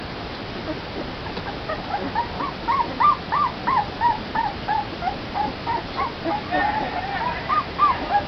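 Young American Pit Bull Terrier puppies whimpering: a run of short, high cries that rise and fall, about two or three a second, starting about one and a half seconds in.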